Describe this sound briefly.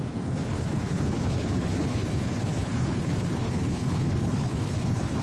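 Steady outdoor wind and water noise, a low rushing with no distinct events.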